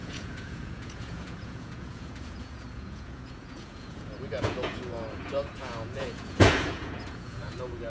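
A single loud metallic bang about two-thirds of the way in, from a loaded wire roll cage being moved off the truck's lift gate, with brief indistinct talk just before it and a steady low rumble underneath.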